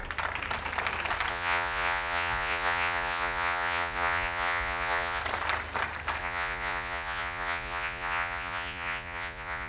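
Crowd applauding, starting suddenly and dying away near the end.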